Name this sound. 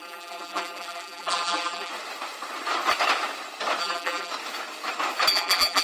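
hydraulic breaker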